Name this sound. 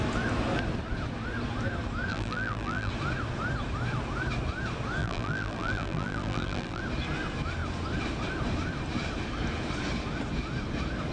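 railroad bell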